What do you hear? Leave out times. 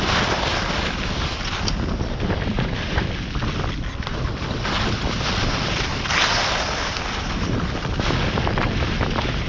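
Wind rushing over the microphone of a camera worn by a skier on a downhill run.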